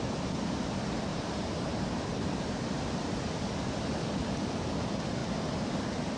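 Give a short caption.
Water rushing steadily over a low-head dam and churning in the whitewater below it.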